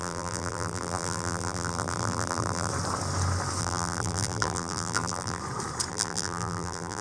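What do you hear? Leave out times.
Mutton stock and vegetables simmering and sizzling in a steel pan over a gas burner, a steady hiss. A few louder crinkling rustles come from a paper spice sachet being handled.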